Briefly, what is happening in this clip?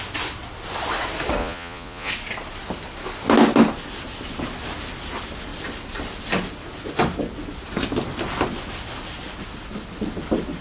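Hand rubbing and wiping strokes on car bodywork, irregular and scratchy.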